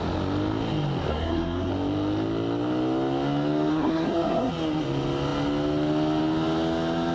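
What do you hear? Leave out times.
Suzuki Raider 150R motorcycle's single-cylinder engine accelerating up through the gears.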